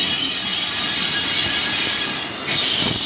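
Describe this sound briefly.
Passenger coaches of an arriving express train rolling past at slowing speed, wheels rumbling on the rails.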